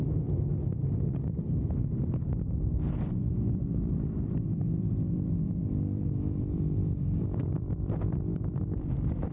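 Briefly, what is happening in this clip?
BMW G310RR's single-cylinder engine running steadily through an aftermarket exhaust while the bike is ridden, its note slowly falling and rising again a couple of times. Wind buffets the microphone throughout.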